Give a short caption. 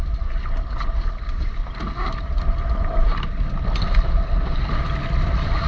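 Maricat 4.3 small sailing catamaran underway, its hulls rushing through the water while wind buffets the microphone.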